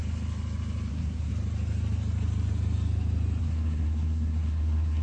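Alfa Romeo Spider Quadrifoglio's twin-cam four-cylinder engine idling steadily while it warms up after a cold start, with a low exhaust rumble that gets a little louder about two seconds in.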